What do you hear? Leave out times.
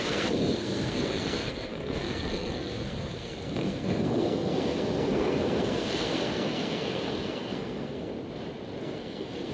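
Airflow rushing over the camera microphone of a paraglider pilot in flight on a small speed wing.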